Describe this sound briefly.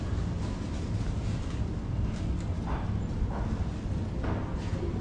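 Supermarket background noise: a steady low rumble and hum, as from refrigerated displays and ventilation.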